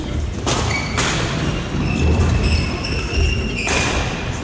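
Sneakers squeaking on a hardwood gym floor, with a few sharp knocks and some dull thumps of footsteps.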